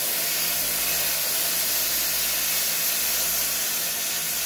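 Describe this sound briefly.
Eastwood Versa Cut 60 plasma cutter cutting through a rusty steel truck frame, giving a steady hiss of arc and air.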